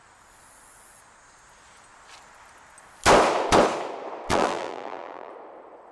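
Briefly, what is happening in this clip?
Smith & Wesson M&P 360 revolver firing the failure drill: two quick shots.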